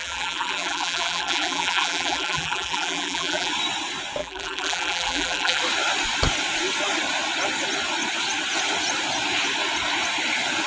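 Steady rushing of the flooded Tungabhadra River's fast-flowing water, with a brief dip about four and a half seconds in. It cuts off just before the end.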